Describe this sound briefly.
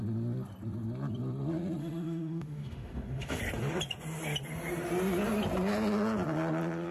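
Rally cars passing flat out one after another, one of them a Škoda Fabia.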